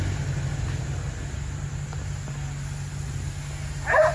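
Jeep Wrangler engine running with a steady low rumble as the Jeep crawls over rough ground. A dog yips twice near the end.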